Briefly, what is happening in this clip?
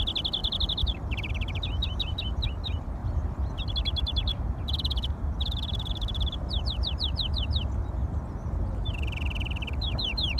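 Caged European greenfinch singing almost without pause: runs of fast rattling trills alternating with drawn-out wheezy buzzing notes. A low rumble of wind on the microphone lies underneath.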